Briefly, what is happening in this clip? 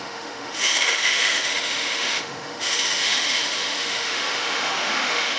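Wood lathe running while a hand-held turning tool cuts the spinning wooden blank: a continuous rasping, shearing noise over a faint steady motor hum, breaking off briefly a few times as the tool comes off the wood.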